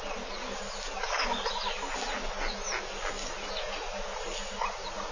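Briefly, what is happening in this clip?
Steady insect buzz, with short bird chirps scattered through it.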